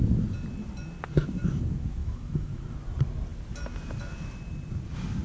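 Wind noise on the microphone of a rider on an open chairlift, growing louder near the end, with a few sharp metallic clinks and faint, steady bell-like ringing.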